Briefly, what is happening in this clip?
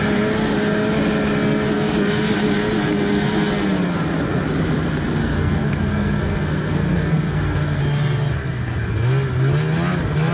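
Snowmobile engine running as the sled rides along at low speed, revving up and easing off again and again.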